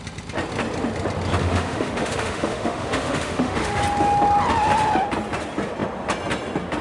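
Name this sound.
toy train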